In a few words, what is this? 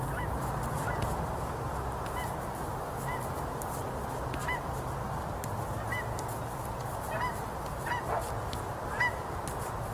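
goose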